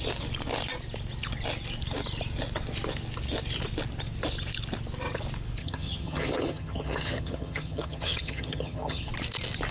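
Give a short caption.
Close-up eating sounds: rice noodles slurped in and chewed, with crunching of raw vegetables. Scattered sharp clicks and crackles run throughout.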